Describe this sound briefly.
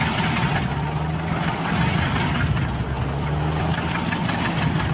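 Tracked stump grinder running steadily under load as its spinning toothed cutter wheel grinds a tree stump into soil and wood chips, with a grinding hiss over the engine. The engine note dips briefly a few times and recovers.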